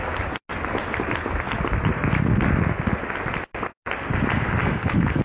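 Audience applauding, a dense patter of many hands clapping, with the recording cutting out briefly a few times.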